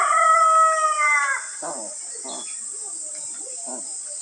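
A rooster crowing once: one long call, loud and held, that bends downward and ends about one and a half seconds in. Faint short chirps follow.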